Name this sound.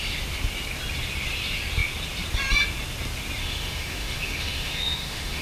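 animal calls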